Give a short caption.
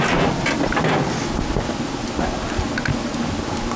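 Irregular knocks and rustles over a faint hiss.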